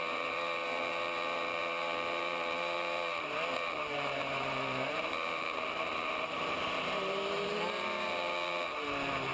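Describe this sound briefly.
A racing minibike's small two-stroke engine, heard from on board, revving up along each straight and dropping in pitch into each corner, several times over.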